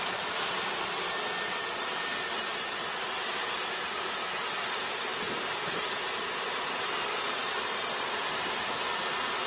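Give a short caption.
Rice combine harvester running steadily as it cuts, its engine and threshing machinery a continuous mechanical drone under a strong steady hiss.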